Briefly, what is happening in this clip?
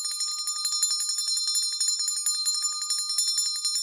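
A bell rung rapidly without a break: a fast, even run of strokes over a steady ringing tone.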